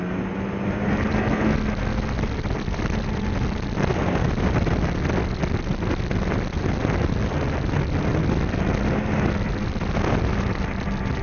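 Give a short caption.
2010 Polaris Rush 600 Pro-R snowmobile's two-stroke twin engine running under way.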